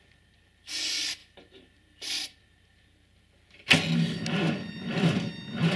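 An aerosol can hisses twice in short bursts, spraying starting aid into the air intake of a cold Massey Ferguson 35 tractor engine. Then the starter cranks the engine over slowly with a rhythmic pulse of about one and a half beats a second, while the engine does not fire.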